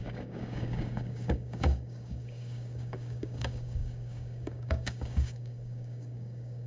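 Sewing machine stopped between stitching runs: a steady low hum with scattered small clicks and knocks as thread and fabric are handled at the needle and presser foot, the sharpest click about one and a half seconds in.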